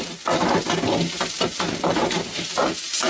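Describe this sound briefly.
Diced carrots, beans and small onions frying in oil in an aluminium kadai, stirred with a slotted metal ladle that scrapes and knocks against the pan over the sizzle.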